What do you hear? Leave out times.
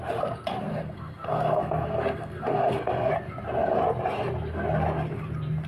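A metal spoon scraping round an aluminium pot as it stirs a thick milk-and-vermicelli mixture, in a repeating stirring rhythm.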